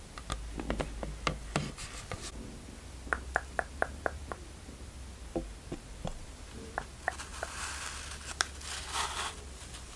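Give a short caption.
Fingertips and nails tapping and scratching a polished burl-wood slab, with soft clicks and a quick run of taps.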